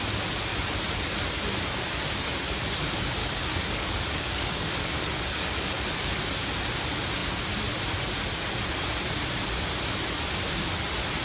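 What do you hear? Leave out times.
Steady, unbroken rush of a waterfall spilling into a pond.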